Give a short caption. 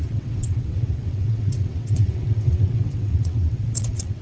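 Small, sharp metal clicks at irregular intervals, from a fine steel hook picking at the Minox B camera's damaged shutter blades to pull them out piece by piece. The clicks sit over a steady low hum.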